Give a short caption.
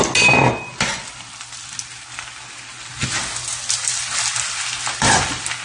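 Fried rice sizzling in a frying pan while a metal spoon stirs it, scraping and knocking against the pan several times.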